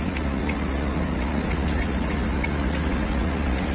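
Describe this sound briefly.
Steady low outdoor rumble of street background noise, with a few faint ticks over it.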